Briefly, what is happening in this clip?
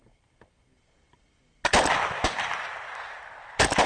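Rifle fire.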